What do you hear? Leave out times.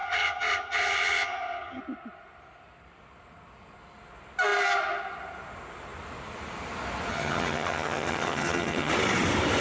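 Freight train's locomotive horn sounds in a quick series of about four short blasts.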